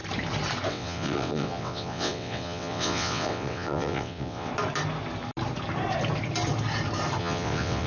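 Metal spatula clinking and scraping against a metal karahi at irregular moments as it turns pieces of katla fish in thin simmering curry, over the steady sound of the liquid.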